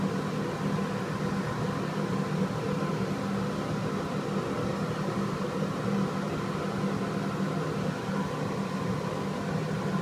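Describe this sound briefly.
Wood lathe running with a steady motor hum while a skew chisel planes the spinning chestnut bat blank, giving a continuous cutting hiss.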